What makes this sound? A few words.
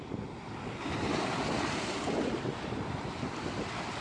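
waves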